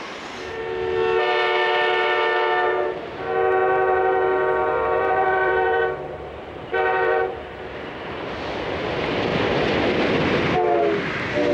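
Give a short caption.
Nathan K5LA five-chime air horn on an Amtrak AEM-7 electric locomotive.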